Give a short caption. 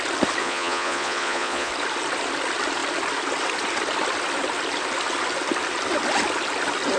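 Small forest brook babbling steadily over stones, with a few faint knocks here and there.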